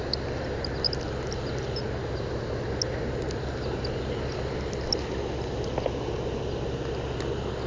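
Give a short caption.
A steady low motor hum with a few faint clicks scattered through it.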